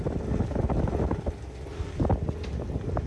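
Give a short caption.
Wind buffeting the microphone: a loud, low rumble with scattered short knocks and pops.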